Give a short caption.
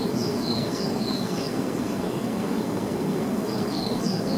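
A songbird singing faintly.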